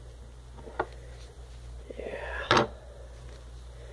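Handling noises as a doll's hair and hair net are worked by hand: a faint click about a second in, then a louder rustle ending in a sharp click a little before three seconds in.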